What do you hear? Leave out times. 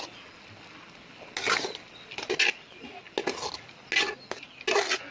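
Metal spoon scraping and knocking against the pots at irregular intervals as cooked rice is scooped out and spread over the beef curry layer of a biryani.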